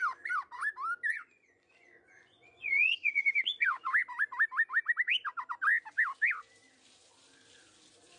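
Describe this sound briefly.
White-rumped shama (murai batu) singing loud phrases, each a quick run of falling notes.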